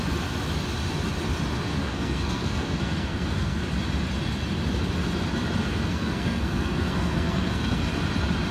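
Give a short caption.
Union Pacific freight train passing at close range.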